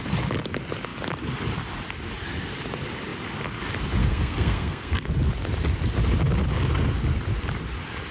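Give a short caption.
Strong gusty wind buffeting the microphone with a heavy low rumble as a Sunfish sailboat sails fast.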